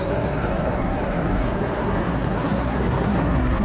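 Marker pen writing on a whiteboard: a run of faint, short strokes as a word is written out.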